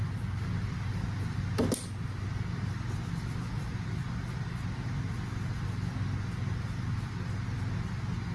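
Steady low mechanical hum in a small room, with one sharp knock about one and a half seconds in.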